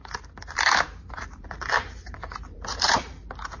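Laminated paper frog cutouts being peeled off and pressed onto hook-and-loop (Velcro) dots on a laminated board: a few short scratchy rasps about a second apart.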